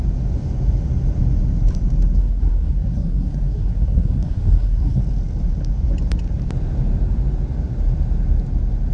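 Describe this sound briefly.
Steady low rumble of a car driving slowly along city streets, heard from inside the cabin: engine and road noise with no sudden events.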